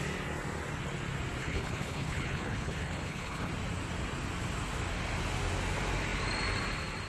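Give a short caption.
Steady street traffic noise with a low engine rumble from passing vehicles.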